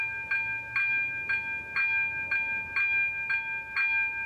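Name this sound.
crossing bell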